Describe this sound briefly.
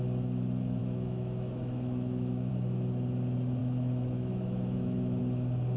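Cessna 310Q's two piston engines and propellers running steadily at climb power, heard inside the cockpit. Their drone swells and fades in a slow, regular throb, the beat of two propellers turning at slightly different speeds.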